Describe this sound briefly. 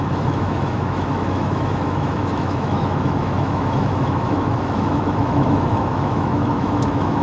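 Car driving at highway speed heard from inside the cabin: a steady drone of engine and tyre noise.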